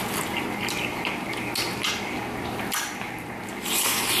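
Biting and chewing corn on the cob: crisp crunching of kernels with a few sharp, wet clicks.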